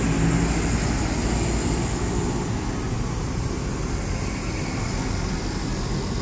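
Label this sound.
bus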